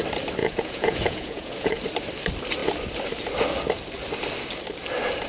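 Mountain bike rolling over a bumpy dirt trail: irregular knocks and rattles, about one or two a second, over a low rumble of tyres and wind.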